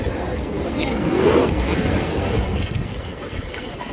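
City street ambience sped up with the walking timelapse: a jumbled rumble of traffic with snatches of voices, and a brief rising-then-falling engine-like tone about one and a half seconds in.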